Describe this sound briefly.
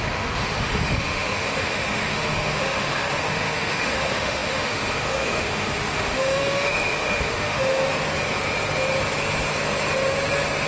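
John Deere 8335R tracked tractor's six-cylinder diesel running under load while pulling a Baselier rotary cultivator/ridger.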